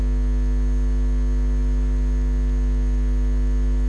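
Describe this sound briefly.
Steady low electrical mains hum on the recording.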